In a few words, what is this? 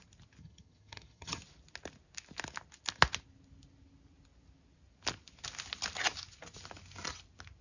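plastic pouch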